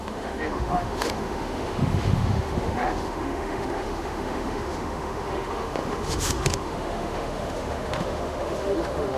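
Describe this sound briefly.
Jeep Wrangler engine running low and steady as the Jeep crawls slowly over rock, with scattered clicks and crunches from the tyres and stones. Faint voices in the background.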